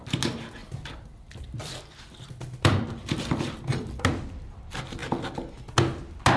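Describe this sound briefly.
Knife chopping through a sturgeon carcass to cut it into slices: a series of irregularly spaced strikes, about a dozen.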